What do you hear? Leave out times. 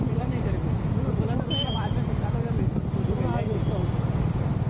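Steady low rumble of road and wind noise from a vehicle moving through city traffic.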